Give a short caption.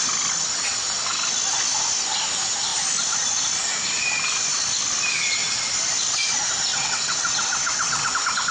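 Birds calling over a steady, high, pulsing insect chorus. The calls are sliding whistled notes and a few rattling trills.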